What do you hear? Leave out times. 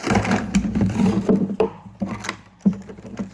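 Handling noises.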